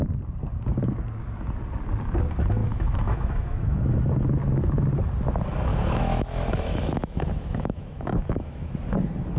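Wind buffeting the microphone over a steady low rumble of travel along a paved road, with scattered knocks and jolts. A motorcycle passes about five and a half seconds in.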